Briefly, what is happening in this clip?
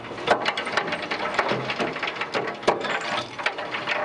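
Knocks and clatter of trawl gear being worked.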